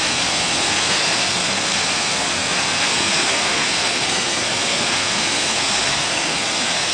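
Steady, even rushing of a waterfall that cuts off abruptly near the end.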